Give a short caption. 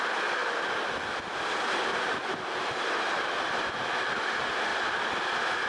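Container freight train hauled by a class 363.5 electric locomotive passing through at speed: a loud, steady rumble and rattle of the wagons rolling by, with scattered clacks of wheels over the rail joints.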